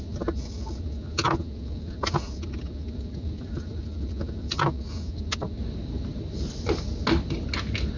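Scattered sharp metal clicks and taps as a screwdriver works the side-plate screws out of a Great Lakes Holiday "98" spincast fishing reel and the plate is handled, about seven in all, the loudest about one and four and a half seconds in.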